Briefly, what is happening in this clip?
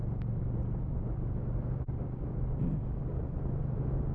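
Honda Rebel 1100 DCT parallel-twin engine running steadily at cruising speed, heard from the rider's seat with road and wind noise.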